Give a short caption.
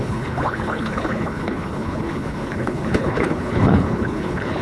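Lake water lapping and sloshing against an aluminium boat's side, with a few small splashes as a fish is held by the tail in the water.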